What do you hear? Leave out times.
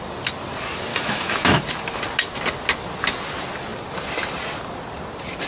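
Scattered clicks and knocks of hard objects being handled, over a faint steady hiss.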